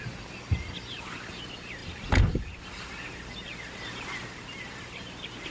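A van's front door slammed shut once, a single sharp bang about two seconds in, with a smaller thump about half a second in. Birds chirp faintly in the background.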